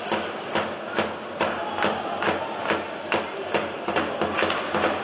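Fans in the stands of an ice hockey arena beating out a steady rhythm, about two sharp knocks a second, over a murmur of the crowd.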